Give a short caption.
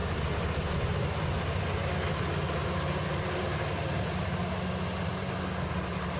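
Kubota rice combine harvester running steadily as it cuts and threshes rice: a continuous engine drone with the even rushing noise of the machinery, growing slightly fainter over the last part.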